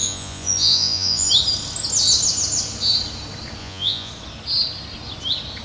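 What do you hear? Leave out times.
Small birds chirping and trilling in a busy chorus of short, quick calls.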